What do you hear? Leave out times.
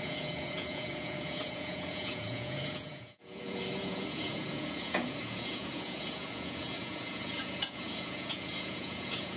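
Metal lathe running, its large four-jaw chuck turning a truck drive shaft, with a steady whine and scattered sharp metallic clicks and taps.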